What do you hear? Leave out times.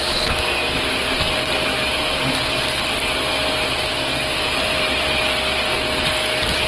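Shark Navigator upright vacuum cleaner running steadily with a constant motor whine, passing over a shag rug and tile floor. Scattered clicks and crackles of debris being sucked up through it.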